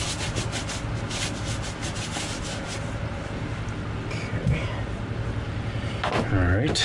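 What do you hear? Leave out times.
Horsehair dauber brush rubbing cream into boot leather in a run of quick, repeated strokes.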